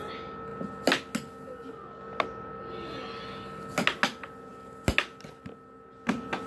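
Air hockey puck clacking against the plastic mallets and the table rails, about ten sharp knocks at uneven intervals, over the steady hum of the table's air blower.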